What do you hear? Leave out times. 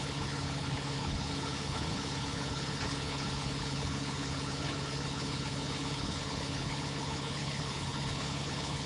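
Milking system's vacuum pump running steadily while cold rinse water is drawn up the wash hose from a jar for the final rinse of the pipeline, with a hiss of air and water over the pump.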